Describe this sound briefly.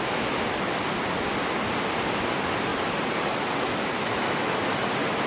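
White-water rapids of the River Findhorn rushing over boulders in a narrow rock gorge: a steady, unbroken rush of water.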